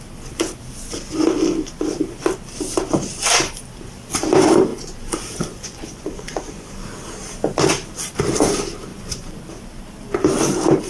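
Black electrical tape being pulled off its roll and wrapped around paper-and-masking-tape horns: irregular peeling rasps with rustles and taps of handling, the loudest about four and a half seconds in.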